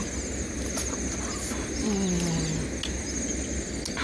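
Insects trilling steadily with a high, pulsing buzz, under close eating sounds: a short, slightly falling hummed 'mm' about two seconds in, then a couple of sharp mouth clicks from chewing roast duck.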